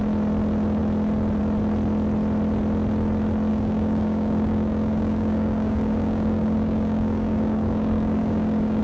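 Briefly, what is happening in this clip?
Triumph Scrambler 1200 XC's 1200 cc parallel-twin engine running steadily under load at motorway cruising speed.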